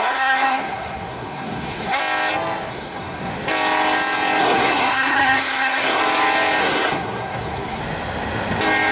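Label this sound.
train horn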